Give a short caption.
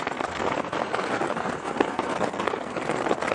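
Wind rushing and buffeting against the microphone with the steady road noise of a car driving at highway speed.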